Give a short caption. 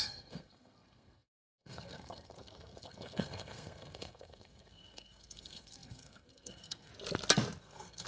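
Fish curry bubbling in a pot, with clinks of the metal lid and scrapes of a metal spatula against the pot.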